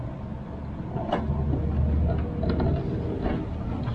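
Hands handling plastic wiring connectors, with light rustling and a single sharp click a little over a second in, followed by a few small ticks.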